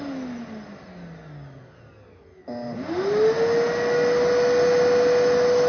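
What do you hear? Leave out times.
Small vacuum cleaner running off a 24-volt battery inverter.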